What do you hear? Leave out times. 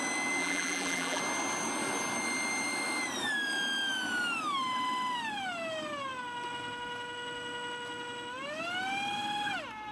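Three-phase side channel blower run from a variable frequency drive, its impeller blades screaming with a high whine over a rush of air. The whine climbs and holds.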